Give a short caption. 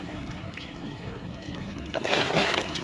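Water lapping and trickling against a boat's hull while a striped bass is held in the water alongside.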